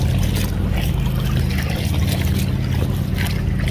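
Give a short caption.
Kayak paddle strokes dipping and dripping water beside an inflatable kayak, irregular small splashes, over a steady low hum.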